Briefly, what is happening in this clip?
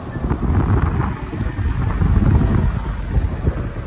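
A vehicle driving along a wet road: engine and road rumble mixed with wind buffeting the microphone.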